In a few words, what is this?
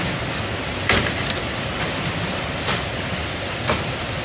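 knocking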